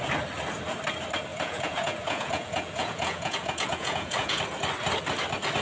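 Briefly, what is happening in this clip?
Hydraulic rock breakers on large crawler excavators hammering hard rock in rapid repeated blows, over the steady running of the excavators' diesel engines.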